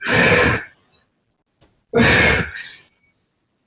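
Two forceful exhalations by a woman working through a core exercise, each about half a second long, the first just after the start and the second about two seconds later.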